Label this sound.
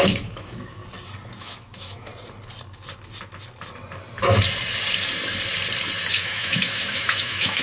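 water tap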